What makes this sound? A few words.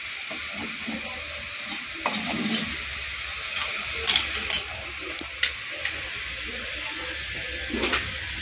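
metal mould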